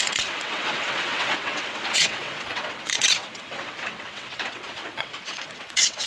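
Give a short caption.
Short lengths of bamboo being split with a machete on a wooden block: about ten sharp cracks and knocks at uneven intervals. A steady hiss sits under most of them.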